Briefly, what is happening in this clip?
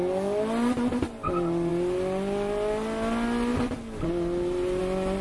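Turbocharged Honda Prelude engine heard from inside the car, pulling hard down a drag strip.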